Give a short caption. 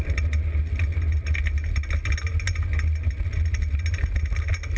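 Dryland dog rig rolling fast over a dirt and gravel trail, pulled by a team of huskies: a steady low rumble with rattling that never lets up.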